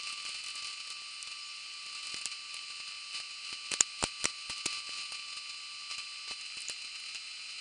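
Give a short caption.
A metal fork clinking and scraping against a glass baking dish while roast chicken is pulled apart by hand, heard as a scatter of sharp clicks.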